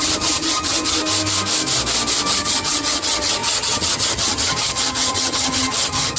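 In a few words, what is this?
sanding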